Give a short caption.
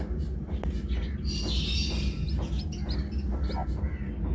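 Newly hatched chicks peeping: many short, high chirps coming in clusters.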